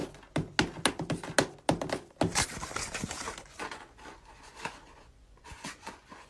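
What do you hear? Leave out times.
A person panting and breathing hard while hurrying off, with scattered knocks and bumps.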